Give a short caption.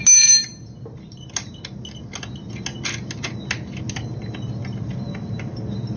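Light metallic clicks and clinks of the cylinder-head nuts and small parts being handled on a Yamaha RXS/RXK/RXZ motorcycle engine, during a copper head-gasket change.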